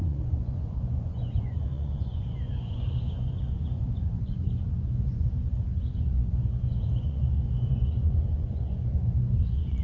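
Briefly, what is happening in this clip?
Outdoor insect and bird ambience.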